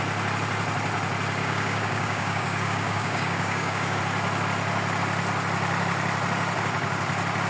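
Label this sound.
tractor engine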